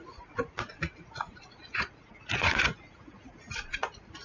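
A paper page of a picture book being turned by hand: a few faint taps and clicks of handling, with one short rustle of the page sweeping over about two and a half seconds in.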